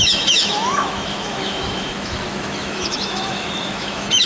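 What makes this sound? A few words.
weaver bird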